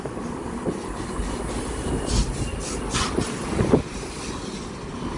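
Steady road rumble and wind noise heard inside a moving car with its window open, with a few short bursts of hiss about halfway through.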